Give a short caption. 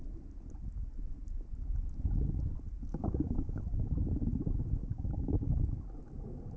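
Muffled underwater rumble from a submerged action camera while snorkelling.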